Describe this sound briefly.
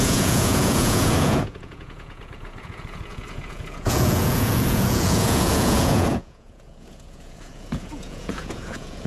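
Hot air balloon propane burner firing in three long blasts, each a loud steady rushing noise.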